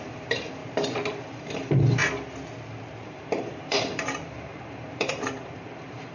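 Metal spoon scraping and clinking against a metal kadhai, scooping out the last of the cooked noodles in short, irregular strokes. A sharp clink a little after three and a half seconds in is the loudest.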